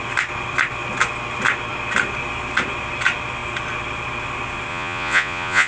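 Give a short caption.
Chef's knife slicing red onions.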